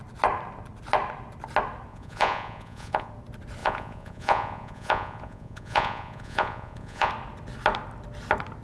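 Chef's knife slicing a large zucchini into half moons on a cutting board: a steady chop about every two-thirds of a second, each stroke ending in a sharp knock of the blade on the board.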